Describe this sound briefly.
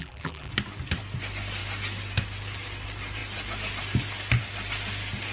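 Eggs sizzling in hot oil in a nonstick wok while a wooden spatula stirs and scrapes them, with frequent sharp clicks of the spatula against the pan.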